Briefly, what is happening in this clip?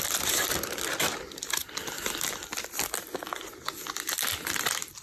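Clear plastic bags and bubble wrap crinkling and rustling in the hands as a small item is unwrapped.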